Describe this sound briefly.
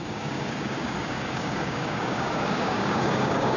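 A motor vehicle passing by.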